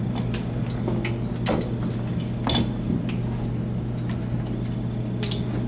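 A stainless steel mixing bowl clinks sharply a few times while battered fish is handled in it, over a steady low hum and a faint even hiss.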